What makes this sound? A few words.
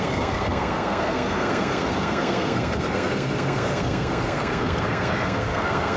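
freight train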